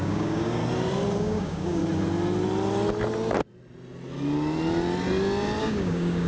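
Honda CBR600F inline-four motorcycle engine pulling away through the gears: the revs rise, drop at a gear change and rise again, then settle to a steady drone near the end. About halfway through the sound cuts out abruptly and swells back within a second.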